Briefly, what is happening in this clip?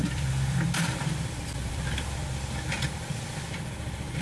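CAT 307E2 mini excavator's diesel engine running steadily while it works, with scattered sharp clanks and knocks over the top.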